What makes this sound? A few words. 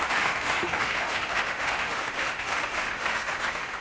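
applause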